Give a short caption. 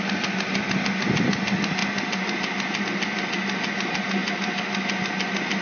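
Historic 9 hp circular saw rig running steadily without cutting, its drive giving a constant hum under a rapid, even ticking.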